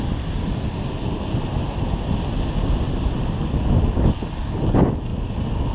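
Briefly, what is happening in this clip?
Wind buffeting the microphone of a helmet-mounted GoPro Hero 3 on a moving bicycle.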